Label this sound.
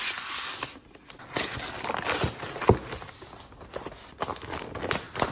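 wrapping paper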